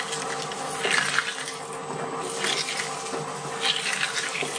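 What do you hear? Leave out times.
Twin-shaft shredder running with a steady hum.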